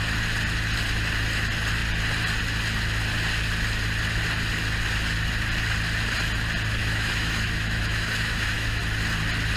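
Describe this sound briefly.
Inflatable tender boat under way at speed: its motor running steadily under a constant rush and hiss of spray and water along the hull.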